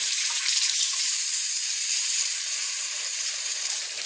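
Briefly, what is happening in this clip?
Batter-coated coconut worms frying in hot oil in a pan: a steady sizzle with scattered small crackles and pops, and chopsticks stirring now and then.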